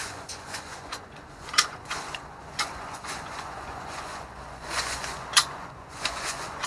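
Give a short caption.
Clear plastic trash bags crinkling and rustling as they are grabbed and shifted inside a dumpster.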